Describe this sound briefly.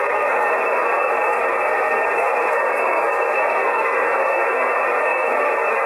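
Shortwave receiver hiss: steady band noise from a Soft66RTL2 software-defined radio in upper-sideband mode on the 20-meter amateur band, with no station on frequency.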